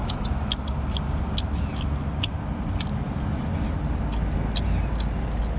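Wet mouth clicks and smacks of someone chewing rubbery boiled squid, irregular, about three a second, over a steady low rumble.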